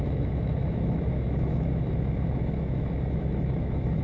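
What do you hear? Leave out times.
Aeroprakt A22 Foxbat light aircraft's engine and propeller idling on the ground, a steady low running note. A quieter stretch with a thin steady whine comes first.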